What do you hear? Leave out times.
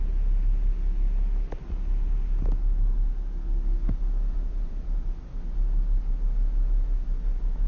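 Steady low rumble inside the cab of a diesel-powered railway OHE inspection car.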